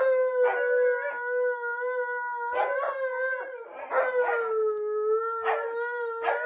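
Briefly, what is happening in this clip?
An Alaskan malamute and a white husky howling together.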